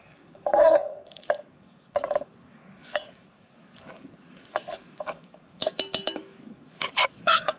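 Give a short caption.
A metal spoon clinking and scraping against a frying pan and a steel cup as curry is spooned from one into the other. Irregular taps and scrapes, some ringing briefly.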